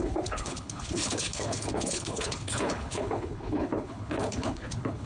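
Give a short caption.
Two dogs, a pit bull mix and a cocker spaniel, playing on concrete: irregular quick clicks and scuffles of paws and claws.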